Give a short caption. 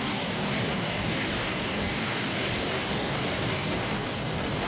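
Fighter jet engines running on an aircraft carrier flight deck: a loud, steady roar with thin high whines.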